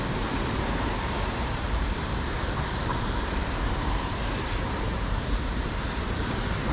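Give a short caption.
Downtown street traffic on a wet road: a steady hiss of tyres and engines.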